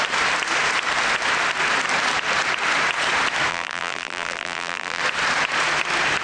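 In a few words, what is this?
applause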